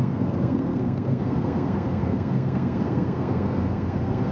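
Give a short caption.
Car driving at a steady pace, heard from inside the cabin: a constant blend of engine hum and tyre and road noise.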